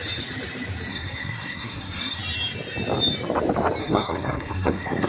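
Double-stack intermodal train's container well cars rolling past with a steady low rumble. From about halfway, rapid clanking and knocking from the wheels and cars builds and grows louder.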